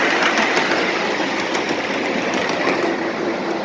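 7½-inch gauge ride-on miniature train running along its track: a steady rumble of wheels on rail, with faint repeated clicks over the rail joints.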